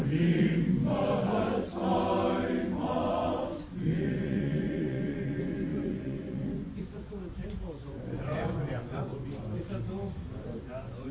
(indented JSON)
{
  "title": "Dehrn, funeral, choir rehearsal",
  "date": "2008-08-06 14:00:00",
  "description": "wed 06.08.2008, 14:00\nfuneral, choir rehearses before the ceremony.",
  "latitude": "50.42",
  "longitude": "8.10",
  "altitude": "134",
  "timezone": "Europe/Berlin"
}